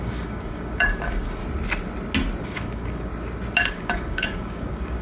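A metal spoon clinking against a bowl: several sharp, ringing clinks at irregular intervals, the loudest about four seconds in.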